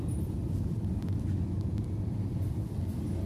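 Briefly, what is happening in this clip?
Helsinki Metro train heard from inside the carriage as it slows along the platform: a steady low rumble of wheels and running gear, easing slightly.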